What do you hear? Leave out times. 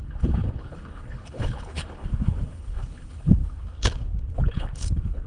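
Wind buffeting the microphone in uneven gusts over sea water washing against the jetty rocks, with a few sharp clicks scattered through.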